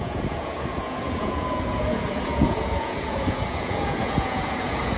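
London Underground S7 Stock train approaching out of the tunnel into the station: a steady rumble with a thin tone that falls slowly in pitch as the train slows.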